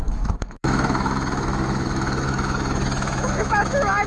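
Low vehicle rumble that cuts off abruptly about a second in. It is followed by the steady, even hum of helicopter engines running, with constant tones in it. Voices come in near the end.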